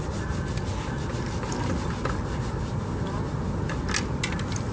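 Steady low outdoor rumble, with a few faint clicks and rubs about two and four seconds in.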